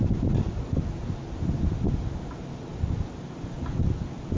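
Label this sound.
handling noise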